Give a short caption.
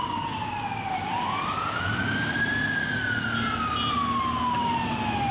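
Steady street noise.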